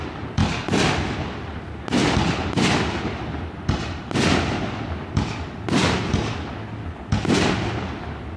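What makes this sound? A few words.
fireworks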